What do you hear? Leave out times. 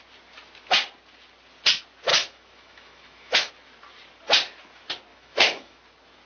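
A schoolmaster's cane striking boys' hands.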